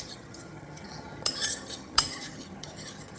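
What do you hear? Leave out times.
Metal spoon clinking and scraping against a small bowl while cutting rosogolla in syrup. There are a few sharp clinks.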